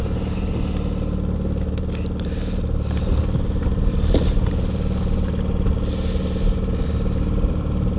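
Boat's outboard motor running steadily at trolling speed, a low even hum. About one to two and a half seconds in, gear in the boat scrapes and clatters briefly.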